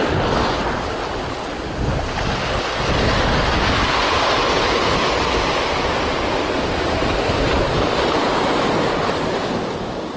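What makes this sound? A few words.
ocean waves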